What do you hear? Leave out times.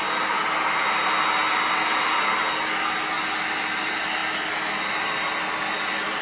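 Handheld electric heat gun blowing steadily, its fan and hot-air rush with a faint high whine, swelling a little as it is moved over the resin.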